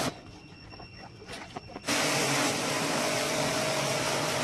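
Portable electric jet pump (pressure washer) used for AC cleaning, running with a steady hum and spray hiss. It cuts off just after the start and comes back on about two seconds in, running steadily after that.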